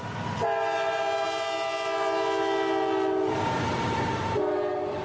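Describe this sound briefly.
Freight locomotive air horn sounding a chord of several notes in four blasts: a long one, a shorter one, another long one and a brief last one. The train rolls by underneath. Before the first blast there is a moment of freight cars rolling past.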